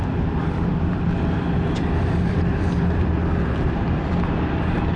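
Flatbed straight truck's diesel engine idling, a steady low drone.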